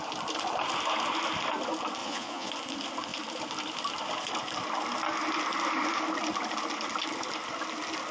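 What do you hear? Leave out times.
Underwater sound picked up by a submerged camera: a muffled rushing of water dotted with small clicks and crackles.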